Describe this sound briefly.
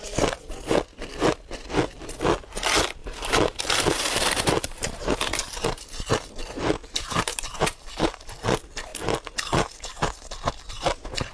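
Crushed ice being bitten and chewed close to the microphone.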